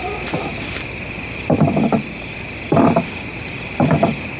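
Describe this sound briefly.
Night insects chirr steadily under scattered thuds.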